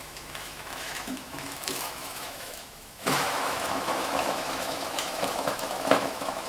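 Egg-topped batter pancake sizzling in oil on an electric baking pan. The sizzle jumps suddenly louder about three seconds in, as the pancake is flipped onto its egg side, with a few short scrapes of the spatula on the pan.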